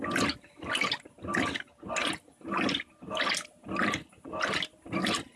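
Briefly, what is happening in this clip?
Electrolux LDD16 16 kg top-load washer agitating a load of blankets on high water level.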